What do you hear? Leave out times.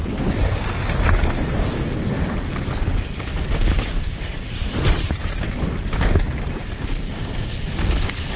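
Downhill mountain bike descending fast over a rocky, rough trail: wind buffeting the microphone and tyres rumbling over stones and dirt, with frequent sharp knocks and rattles as the bike hits bumps.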